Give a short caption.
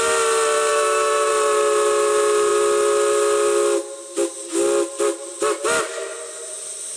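Steam chime whistles on a manifold blowing loud, steady multi-note chords.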